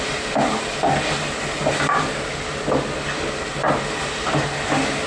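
Wooden spoon stirring meat in a metal saucepan, knocking and scraping against the pot in irregular taps about every half second, the loudest about two seconds in, over a faint steady hiss.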